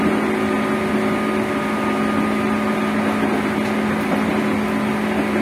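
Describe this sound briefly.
Running sound inside motor car MoHa 205-270 of an ex-JR Musashino Line 205 series electric train: a steady whine from the traction motors and gearing over wheel and rail noise.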